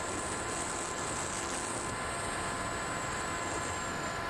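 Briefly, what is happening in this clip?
Firstar 2000 FPV model plane's electric motor and propeller whining steadily, with wind noise over the onboard camera.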